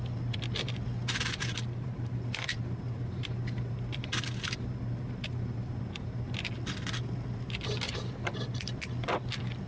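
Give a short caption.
Plastic pony beads and letter beads clicking and rattling as they are threaded onto elastic cord and knocked against a plastic bead tray, with the stacked metal bracelets on the wrist jingling; irregular small clicks and short clattering runs over a steady low hum.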